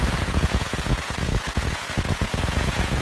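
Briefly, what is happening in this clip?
Long strings of firecrackers hung from an overhead line going off in a continuous rapid crackle of bangs.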